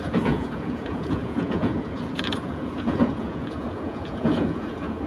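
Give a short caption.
A local diesel railcar running at speed, heard from inside the passenger cabin.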